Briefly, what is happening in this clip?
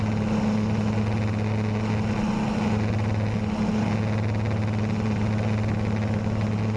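Aerotrek A220 light aircraft's Rotax 912 flat-four engine and propeller running at takeoff power through the takeoff run and climb-out, a steady low drone with a rush of wind noise on the microphone.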